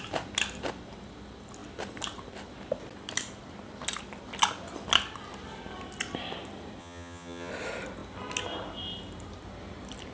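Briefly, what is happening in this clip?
Close-miked chewing of fried fish eaten by hand.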